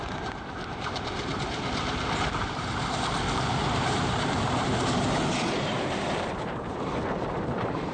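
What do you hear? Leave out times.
Alco-type diesel locomotive hauling a passenger train, approaching and passing close by.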